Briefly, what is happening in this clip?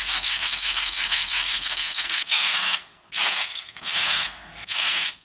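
Sandpaper rubbed by hand over hardened metal filler on a padlock body.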